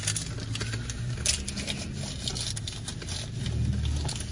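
Automatic car wash running, heard from inside the car: a steady low machinery rumble with water spray pattering on the car body. The spray starts right at the beginning, and the rumble swells near the end.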